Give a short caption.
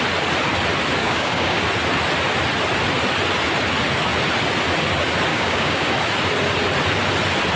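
Steady rush of river water pouring over a low weir and churning into the pool below it.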